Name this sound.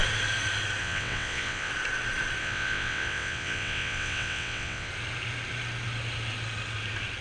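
motorcycle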